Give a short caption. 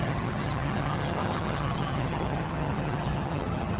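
Street traffic.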